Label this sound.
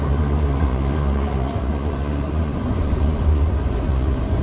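truck engine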